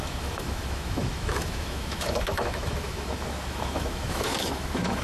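Light knocks and clicks of gear being handled in an aluminum jon boat over a steady low rumble, with a heavier thump on the hull near the end.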